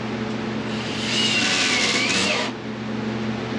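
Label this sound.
cordless drill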